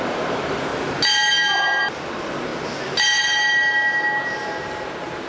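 Boxing ring bell struck twice: the first ring is cut short after under a second, the second rings out and dies away over about two seconds, over the hum of hall noise and voices.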